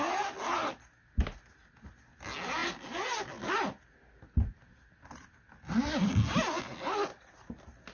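Zippers of a large four-zipper pencil case being unzipped in several long strokes, one zipper after another, with a couple of sharp clicks between them.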